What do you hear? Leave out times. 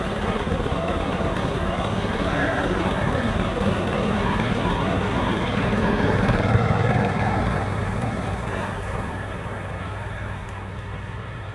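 Carbureted gasoline engine of a Lincoln Electric Ranger GXT engine-driven welder running just after starting.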